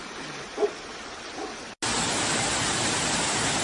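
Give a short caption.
Fast-flowing floodwater in a swollen river, a quiet steady rush.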